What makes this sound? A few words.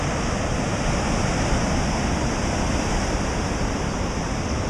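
ocean surf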